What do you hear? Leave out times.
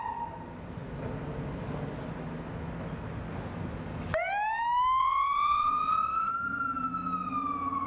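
Fire engine siren: a brief rising whoop.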